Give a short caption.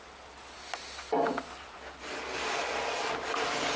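Hand plane cutting shavings from a live-edge wooden slab in several strokes.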